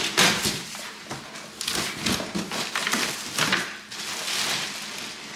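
Cardboard box flaps and plastic wrapping being handled: irregular rustling, crinkling and scraping with a few knocks as a car seat is unpacked from its box.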